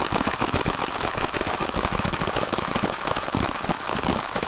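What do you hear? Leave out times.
Very fast finger tapping and scratching on a small packet and a cardboard box, mixed with hand sounds, packed into a dense, continuous crackling patter.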